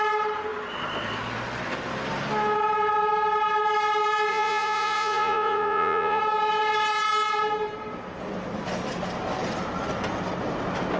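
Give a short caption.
Darjeeling Himalayan Railway NDM6 narrow-gauge diesel locomotive sounding its horn.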